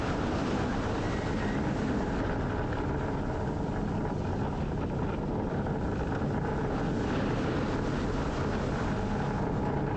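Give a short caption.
Steady rush of wind buffeting the microphone over the rumble of Cheetah Hunt's train, an Intamin launch coaster, running at speed along its steel track.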